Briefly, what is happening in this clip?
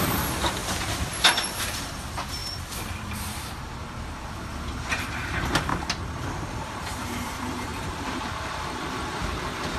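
Automated side-loader garbage truck working a curbside cart pickup: the diesel engine runs steadily while the hydraulic arm whines as it lifts, and there are sharp clanks as the arm grabs, tips and sets down the wheeled plastic cart. There are a couple of short air hisses.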